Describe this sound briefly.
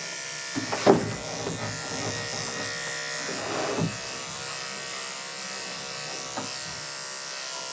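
Electric dog-grooming clipper with a #10 blade running steadily, buzzing as it shaves under a dense mat at skin level on a badly matted coat. A few short, sharp sounds cut through.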